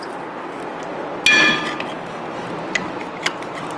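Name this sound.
screwdriver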